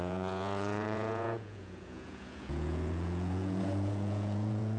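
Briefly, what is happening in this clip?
Modified cars accelerating away one after another, engines revving hard and climbing quickly in pitch before each sound breaks off abruptly. Tyres hiss on the wet road underneath.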